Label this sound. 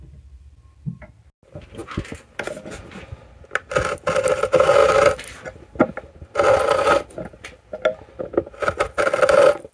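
threads in wood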